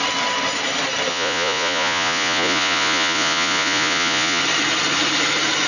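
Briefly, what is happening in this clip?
Band sawmill running, its band blade cutting lengthwise through a black acacia log: a steady hum from the drive with a loud, even rush of cutting.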